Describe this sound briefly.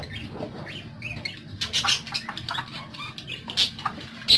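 Budgerigars (parakeets) chattering and chirping in a busy stream of high calls. At times it swells into fast runs of rapid, repeated chirps.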